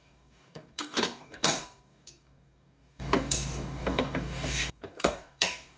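A stainless-steel mixing bowl being fitted into a stand mixer's bowl holder: a series of short metallic clanks and knocks as the bowl is seated.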